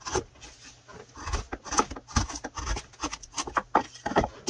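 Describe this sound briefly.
Carving knife slicing thin shavings from a softwood 2x4 blank.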